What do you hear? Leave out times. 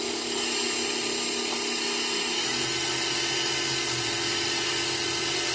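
Metal lathe running and turning brass: a steady motor and gear whine.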